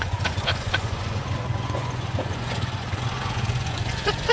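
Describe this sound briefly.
Motorbike engine running at low speed on a rough dirt track: a steady low drone with irregular rattling ticks over it.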